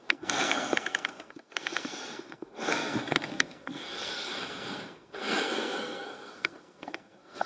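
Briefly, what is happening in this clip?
A person breathing heavily close to the microphone.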